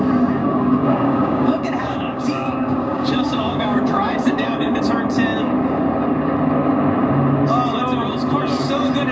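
NASCAR Xfinity Series stock car V8 engines running at racing speed, heard through a television's speaker, with indistinct voices underneath.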